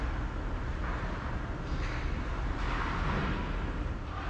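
Indoor ice hockey rink ambience: a steady low rumble, with a few short hissing scrapes of skates on the ice, around two and three seconds in.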